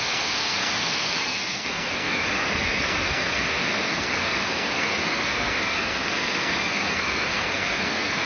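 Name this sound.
creek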